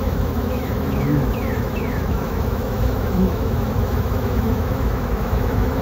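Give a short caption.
Steady hum of a honeybee colony at an opened hive. A few faint, short high chirps sound over it.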